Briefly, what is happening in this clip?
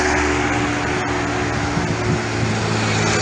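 A motor vehicle driving past close by on the street.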